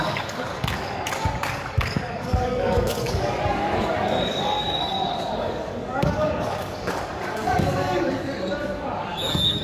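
A volleyball bouncing on a hardwood gym floor a few times, amid players' voices echoing around the sports hall.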